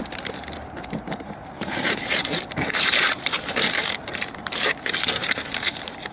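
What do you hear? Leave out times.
A tape-sealed cardboard box being opened by hand: packing tape cut and ripped, with scraping and crackling.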